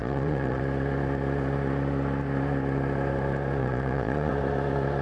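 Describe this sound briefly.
Kawasaki Z1000's inline-four engine heard from the rider's seat while riding, holding a steady note.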